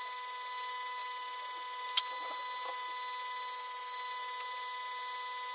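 Vacuum pump running steadily with a constant whine, drawing resin through a vacuum-bagged carbon fibre layup. A single sharp click about one and a half seconds in.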